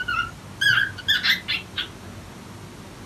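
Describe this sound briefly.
Cockatiel chirping.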